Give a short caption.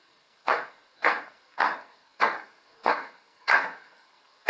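Hammer striking old wooden roof boards.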